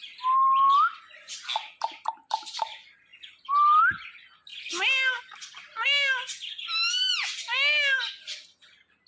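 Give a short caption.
Indian ringneck parakeet calling: short rising whistles and long runs of arched, repeated squawks.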